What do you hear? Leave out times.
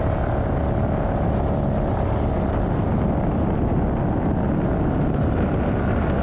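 A 1977 Spectra jet boat's freshly rebuilt 454 big-block Chevy V8 running steadily at speed. Its pitch holds level under a loud rush of water spray and wind.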